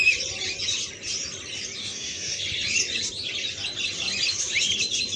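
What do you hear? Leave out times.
Small birds chirping over and over in the background, short high calls throughout.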